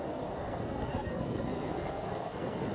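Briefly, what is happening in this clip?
Wind buffeting the camera microphone under a tandem parachute canopy, a constant loud rumble. A person's voice calls out over it.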